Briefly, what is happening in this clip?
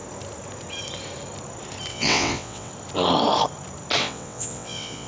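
Outdoor ambience.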